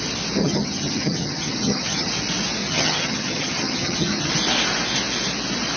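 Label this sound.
wind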